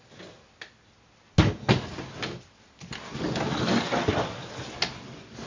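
Wooden soap loaf mold set down on a tabletop with a sharp knock, followed by a couple of smaller knocks and a few seconds of scraping as it is shifted into place, with one more knock about four and a half seconds in.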